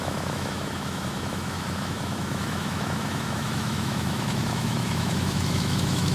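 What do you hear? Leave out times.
Douglas DC-3's twin radial piston engines and propellers running as the airliner taxis past. The engine sound builds to its loudest as the plane comes close.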